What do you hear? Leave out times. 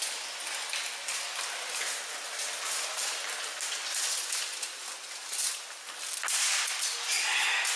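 Scattered sharp clicks and pops of an indoor airsoft game: airsoft guns firing and BBs striking hard surfaces.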